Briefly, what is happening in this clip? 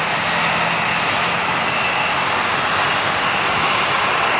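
Boeing 777-300ER's twin GE90-115B turbofans on final approach, a steady rushing jet noise with a faint high whine, growing slightly louder as the airliner closes in.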